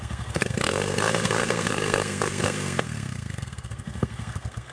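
Yamaha MT-03's single-cylinder engine through a Takkoni aftermarket slip-on exhaust, thumping at idle, then blipped with a crack and held at higher revs for about two seconds before dropping back to a pulsing idle with a pop or two.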